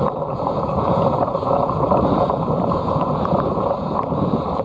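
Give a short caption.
Steady, muffled rush of wind on the microphone and riding noise from a cyclocross bike in motion over rough ground.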